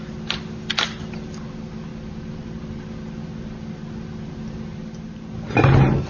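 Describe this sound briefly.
Kitchen handling sounds.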